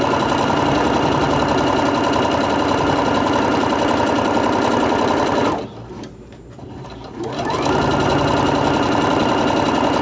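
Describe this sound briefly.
Electric sewing machine stitching a straight seam through layered fabric and batting at a steady speed.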